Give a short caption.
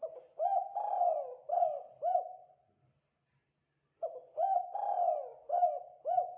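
Spotted dove (tekukur) cooing.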